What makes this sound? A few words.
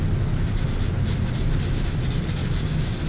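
chalk rubbing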